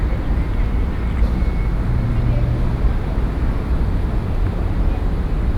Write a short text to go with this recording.
Transformation of the old paper mill, In the square, Tourists, Air conditioning noise, Traffic sound, Binaural recordings, Sony PCM D100+ Soundman OKM II